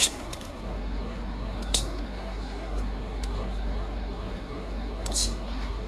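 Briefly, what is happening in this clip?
Steel kitchen tongs clinking and scraping against stainless steel mixing bowls as raw chicken livers are picked out, with bursts of rustling from plastic wrap and paper towel. A steady kitchen hum runs underneath.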